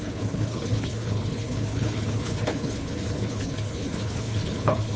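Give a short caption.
Steady sizzling of sliced onions, peppers and tomatoes frying in a pan on a gas hob, over a low steady hum.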